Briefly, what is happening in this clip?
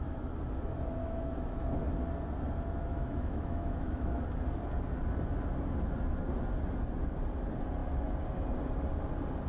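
JR 211 series 5000 electric multiple unit under way: a low running rumble with a whine that slowly rises in pitch as the train gathers speed, and a few scattered knocks from the wheels on the track.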